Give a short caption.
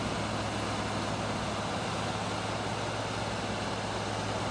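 Heavy diesel machinery running.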